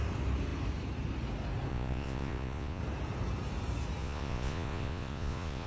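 Steady outdoor background noise: a continuous low rumble with a hiss above it, with no distinct knocks or other separate sounds standing out.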